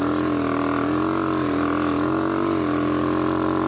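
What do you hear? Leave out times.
Engine of a 125cc Hummer quad bike running under way.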